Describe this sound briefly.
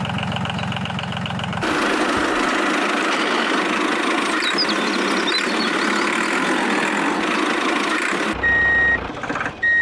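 Tractor engine running steadily.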